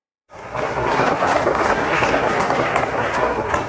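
Audience applauding, starting abruptly about half a second in and holding at a steady level.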